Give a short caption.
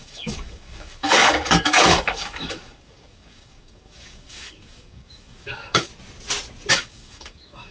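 Plastering trowel scraping and spreading cement plaster on a wall in repeated strokes.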